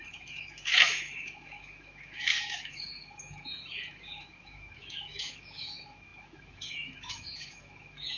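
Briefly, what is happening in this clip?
Pumpkin being cut on a boti, a floor-mounted curved blade: irregular short crunches and scrapes as the rind is pushed through the blade, mixed with the light clinking of glass bangles on the cutter's wrists.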